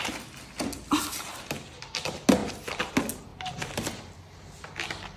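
Bichon Frise nosing into a woven wicker tissue box and shoving it about on a tile floor: a run of irregular knocks and scuffs, the loudest just after the start and about two and a half seconds in.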